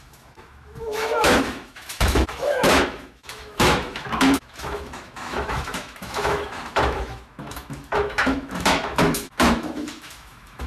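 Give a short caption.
Sledgehammer blows smashing old wooden kitchen cabinets and shelving off the wall: many loud, irregular bangs and cracks of splintering wood, with boards knocked loose and clattering down.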